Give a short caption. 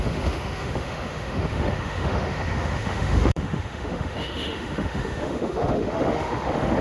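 Steady rumble of a moving vehicle, with wind buffeting the microphone.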